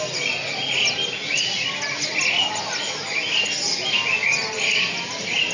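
A cage full of olive-backed sunbirds (sogon) chirping, with many short high chirps overlapping again and again, over the low murmur of a busy market.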